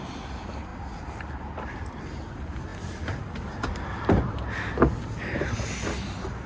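Hard-shell rooftop tent being opened: a couple of short knocks and some soft rustling over steady outdoor background noise.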